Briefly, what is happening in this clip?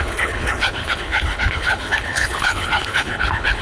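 Two small dogs panting quickly as they walk on leash along a dirt trail.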